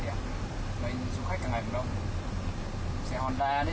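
Steady low road and engine rumble heard inside a moving car's cabin, with short snatches of voice about one and a half seconds in and near the end.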